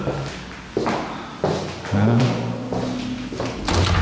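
Footsteps and a few sharp clicks in an empty, unfurnished room, with a brief faint voice in the middle. Near the end a louder clunk as a hand works the PVC window.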